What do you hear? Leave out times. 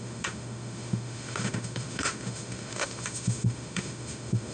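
Plastic case of a Garmin Nuvi 780 GPS being pressed shut by hand, giving a scattering of sharp clicks as the back cover's clips snap into place.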